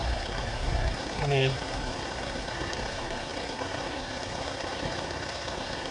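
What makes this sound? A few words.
hum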